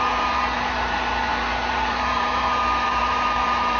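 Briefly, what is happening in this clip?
Electric heat gun running steadily, blowing hot air to shrink heat-shrink butt connectors down onto the wires: an even rush of air with a low steady hum.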